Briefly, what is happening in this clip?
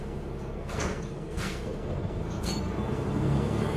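Cabin sound of a Nova Bus LFS with a Cummins ISL9 diesel and Allison six-speed automatic: the drivetrain whine falls in pitch as the bus slows to a stop.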